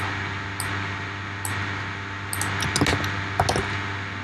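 Computer keyboard keystrokes and mouse clicks, a dozen or so separate clicks at an uneven pace, the loudest about three seconds in.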